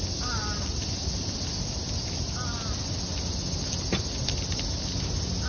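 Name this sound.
insects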